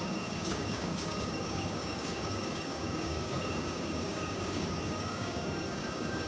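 Steady rumbling din of airport machinery heard from inside a glass boarding bridge, with faint steady high whines over it such as aircraft engines or an auxiliary power unit give.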